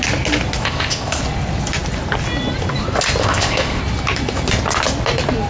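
Parakeet pecking and picking at tree bark: a run of irregular dry taps and crackles, the loudest coming in clusters about three seconds in and again near the end.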